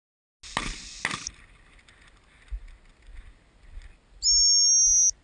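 A single short blast on a gundog whistle, a high steady tone a little under a second long near the end, given to a springer spaniel together with a raised-hand stop signal. Earlier, about half a second in, there are two sharp cracks half a second apart.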